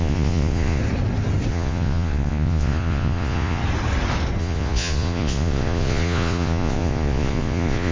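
BNSF double-stack intermodal freight train of DTTX well cars rolling past close by: a steady, loud rumble of steel wheels on the rails, with a brief hiss about halfway through.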